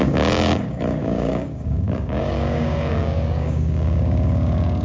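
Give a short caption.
Harley-Davidson touring motorcycle's V-twin engine revving and accelerating away.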